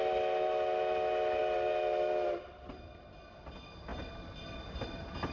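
Steam locomotive's chime whistle sounding one long blast of several tones at once, stepping slightly up in pitch as it opens fully and cutting off about two seconds in. Quieter train running noise with a few scattered knocks follows.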